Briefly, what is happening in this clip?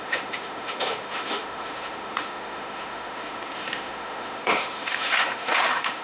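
Glue stick and paper being handled on a cutting mat: faint scattered clicks and rustles.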